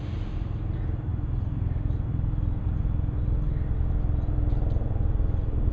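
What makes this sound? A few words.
rumble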